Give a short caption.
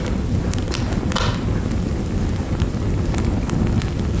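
Forest soundscape: scattered sharp cracks and snaps over a steady low rumble.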